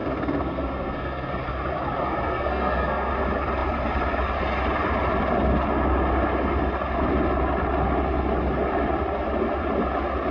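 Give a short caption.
EH101 Merlin helicopter approaching, its rotor and turbine noise growing steadily louder.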